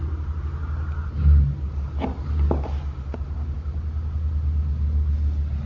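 A few light clicks of a woman's high-heeled pumps tapping on a laminate floor as she steps, with a dull thump about a second in, over a steady low rumble.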